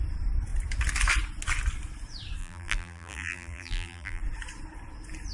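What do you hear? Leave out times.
Small birds chirping repeatedly with short, quick falling calls, over the rustle and scrape of hands scooping potting soil into a plastic flower pot and pressing it down, with a few louder knocks against the pot.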